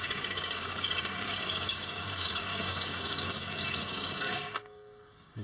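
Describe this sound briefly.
DeWalt 20V cordless drill boring a small hole through a metal tube, running steadily with a high-pitched whine as the bit cuts.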